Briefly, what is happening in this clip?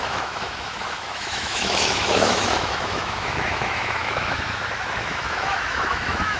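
Steady low engine hum and wind buffeting the microphone from a moving road vehicle.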